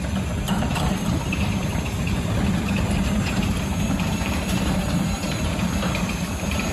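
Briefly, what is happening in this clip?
Motorised sectional garage door opening.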